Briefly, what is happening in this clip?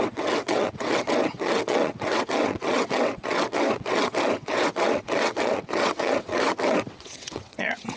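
Nordic Pocket Saw, a hand-pulled pocket chainsaw of steel cutter links, sawing through a log of sugar maple in a quick, even rhythm of rasping strokes.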